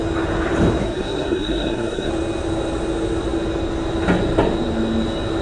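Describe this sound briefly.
Inside an MRT train carriage.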